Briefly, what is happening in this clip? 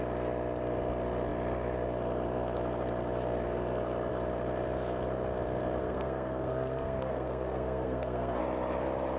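The 134cc two-stroke engine of a tracked ski-propulsion unit running under load as it pushes a skier through deep, heavy snow. Its note holds steady.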